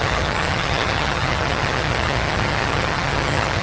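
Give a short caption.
Steady outdoor ambient noise, an even rushing hiss.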